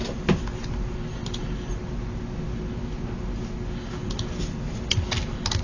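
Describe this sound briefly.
Typing on a computer keyboard.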